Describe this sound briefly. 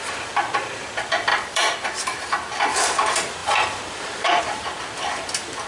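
Irregular metallic clicks and clinks of hand tools and small parts against a riding mower's engine as it is worked on by hand.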